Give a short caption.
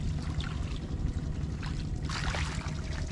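Feet squelching and splashing through mud and shallow water in a flooded rice paddy, several steps.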